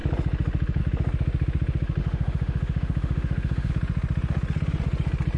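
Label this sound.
motorcycle engine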